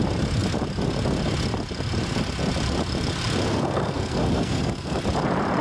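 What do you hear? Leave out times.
Petrol engine of an AL-Lift Dynamic 1000 vacuum lifter running steadily at an even speed, driving the lifter's vacuum pump.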